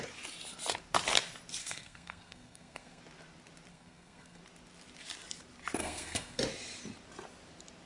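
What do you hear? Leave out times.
Handling noises at a stainless steel work surface while piping cream and placing strawberries on a cake roll.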